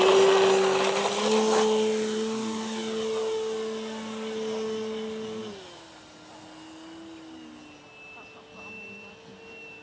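Electric radio-controlled model plane's motor and propeller whining steadily at high power as it takes off and climbs away. The pitch steps up about a second in, then drops about halfway through, and the whine grows fainter as the plane flies off.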